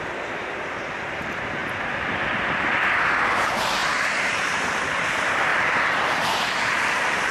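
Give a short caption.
Jet engines of a Boeing 787-9 on the runway, heard from a distance as a steady rush of noise.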